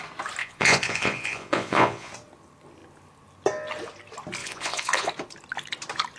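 Metal utensils clattering against dishes, loudest about a half and one and a half seconds in. A stainless steel bowl then rings briefly, followed by water splashing and dripping as hands peel and rinse a blanched geoduck clam in the bowl.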